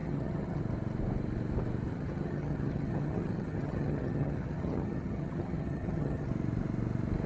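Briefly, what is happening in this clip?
Bajaj Pulsar 220F motorcycle engine running under way, with road and wind noise.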